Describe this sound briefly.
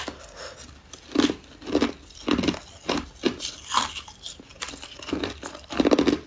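Hard ice being bitten and chewed close to the microphone.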